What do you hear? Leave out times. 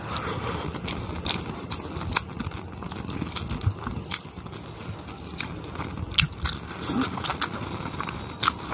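Close-miked eating of chicken curry and khichuri by hand: chewing and wet mouth smacks, with many small sharp clicks throughout.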